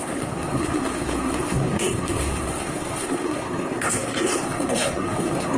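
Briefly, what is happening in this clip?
A metal ladle scrapes and clinks irregularly against a metal kadhai as chopped dried gundruk (fermented mustard greens) is stirred and roasted in a little oil. A faint steady sizzle runs underneath.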